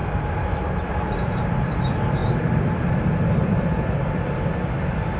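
Airbus A350's Rolls-Royce Trent XWB turbofan engines running at take-off power during the take-off roll: a steady deep rumble with a faint whine that rises slightly.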